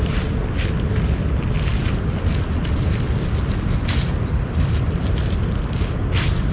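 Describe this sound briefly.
Footsteps crunching through dry leaf litter, irregular crisp rustles as a hiker walks past, over a steady low rumble.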